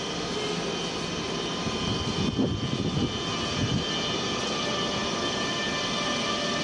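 Double-deck regional passenger train moving slowly out along the platform: a steady rumble of the rolling coaches with several steady whining tones above it and a few low thumps near the middle.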